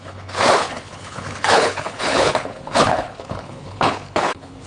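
A cardboard fireworks box being opened and handled by hand: a series of short scraping, rustling bursts of card against card and against a wooden surface, with a sharp snap about three seconds in.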